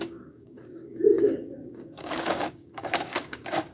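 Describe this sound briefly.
Parchment paper rustling and crinkling as pieces of Oreo cookie bark are picked up and shifted about on it, in several bursts.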